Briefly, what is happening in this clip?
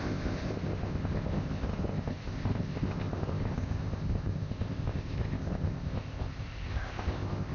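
Wind rushing over the microphone of a camera on the outside of a moving van, with the van's engine running as a steady low drone and road noise underneath.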